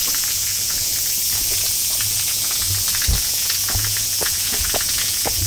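Footsteps walking, with irregular crisp clicks at a walking pace and a louder low thump about three seconds in, over a steady high-pitched hiss.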